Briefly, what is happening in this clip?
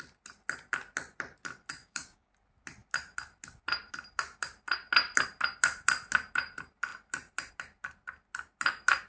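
A stone pestle pounding naphthalene mothballs in a stone mortar.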